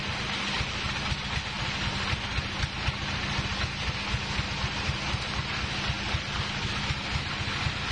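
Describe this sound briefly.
Large sawmill band saw running and cutting lengthwise through a big log as the carriage feeds it: a steady hiss over a constant low machine hum.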